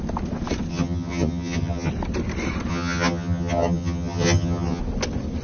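Scattered small knocks and clicks of things being handled in a small wooden boat, over a steady low hum.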